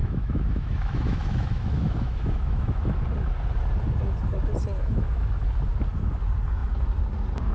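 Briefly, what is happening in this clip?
Heavy wind buffeting on the microphone over the steady road rumble of a Jeep Wrangler driving along a gravel road.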